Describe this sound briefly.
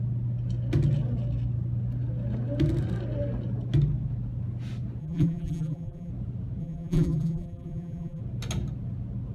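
CRS Catalyst-3 robot arm moving under its controller: a steady low hum.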